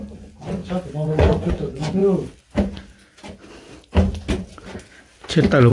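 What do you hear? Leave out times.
Voices talking in short phrases, broken by a few sharp knocks.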